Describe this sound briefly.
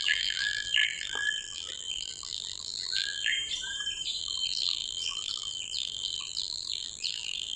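Birds chirping in rapid, overlapping short calls, over a steady high-pitched drone of insects.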